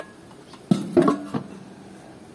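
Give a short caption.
Enamel basin, enamel bowl and metal tray clinking and knocking against each other in a handful of sharp hits, some with a short ring, as the stacked dishes are carried and set down.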